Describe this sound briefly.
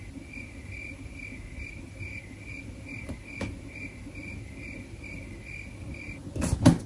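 Soft knocks and handling of a cardboard laptop box as its lid is eased off, a few times.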